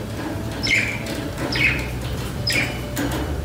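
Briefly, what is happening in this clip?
Pet budgerigars chirping.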